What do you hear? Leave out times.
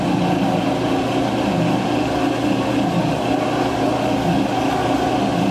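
A 1993 Ransome 200P 20,000 lb welding positioner's power tilt drive running under load, its motor and gearing humming steadily as the table tilts.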